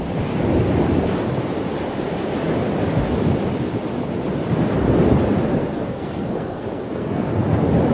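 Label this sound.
ocean waves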